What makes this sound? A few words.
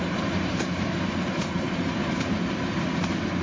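combine harvester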